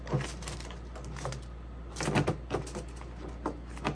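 Paper seed packets being shuffled into a small plastic storage case, with scattered light taps and clicks of the plastic as the case is handled and shut; a quick cluster of taps comes a little past two seconds in.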